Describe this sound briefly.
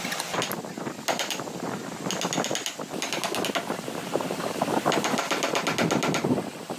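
A reciprocating power tool driving a flat blade into a hardwood post, chopping out a notch in repeated short bursts of rapid clattering strikes.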